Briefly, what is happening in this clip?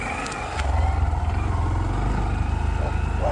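Honda Monkey mini motorcycle's single-cylinder engine running under way.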